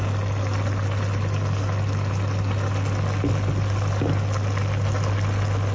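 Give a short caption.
Pot of chicken pieces cooking on the stove: a steady simmering hiss with a handful of sharp pops scattered through, over a steady low hum.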